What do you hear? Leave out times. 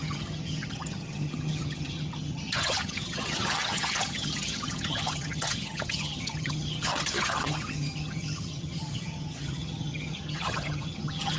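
Hands splashing and groping in shallow muddy water, with irregular bursts of sloshing and trickling.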